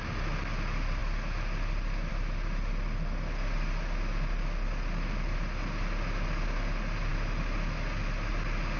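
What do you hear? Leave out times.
Cessna 172 floatplane's propeller engine running at cruise power, with wind rushing over the outside microphone.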